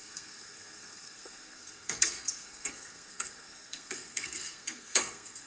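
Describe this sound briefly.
Slotted metal spoon clinking and scraping against a steel frying pan while fried eggplant cubes are lifted out of hot oil, with faint sizzling of the oil underneath. A few sharp clinks stand out.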